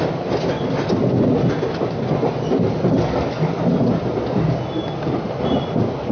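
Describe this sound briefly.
Running noise of a moving 24-series sleeper coach heard from inside its corridor: a steady low rumble and rattle of the train in motion, with irregular louder knocks.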